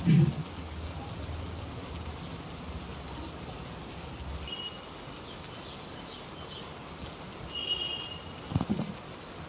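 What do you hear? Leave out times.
Steady rain falling. A few sharp knocks cut through it.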